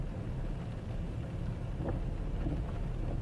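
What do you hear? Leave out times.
Freight train cars rolling past, a steady low rumble of wheels on rail heard from inside a vehicle, with scattered light ticks of rain on the vehicle.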